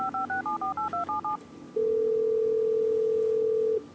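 Touch-tone telephone being dialed: a quick run of about eleven two-note key beeps, then a single two-second burst of ringback tone as the call rings through, starting about two seconds in.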